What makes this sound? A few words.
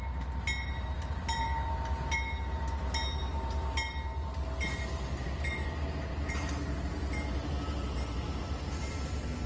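freight train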